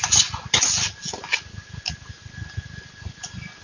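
Flashcards being handled and swapped by hand: a brief rustle and then a sharp tap within the first second, followed by a few faint clicks, all quiet.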